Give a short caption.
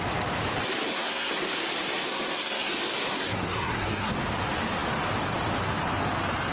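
Hurricane rain and wind, a loud steady hiss with a low rumble underneath.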